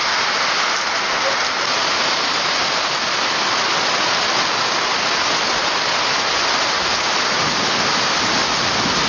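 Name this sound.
rain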